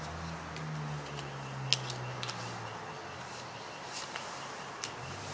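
A few faint, sharp ticks from a trading card being handled, over a low hum.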